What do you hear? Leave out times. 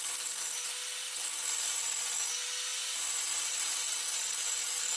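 Small handheld electric power tool running with a steady high whine.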